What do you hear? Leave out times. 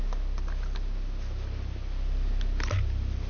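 A few sharp clicks or snaps, four in all, over a steady low rumble.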